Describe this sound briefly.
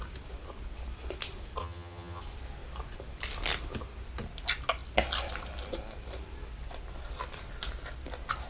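Close-up chewing and crunching of a hand-eaten meal of rice, salted fish and raw vegetables such as Chinese cabbage, with scattered sharp crunches and mouth clicks between softer chewing.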